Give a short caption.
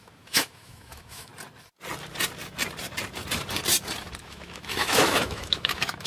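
Blue plastic tarp crinkling as it is handled.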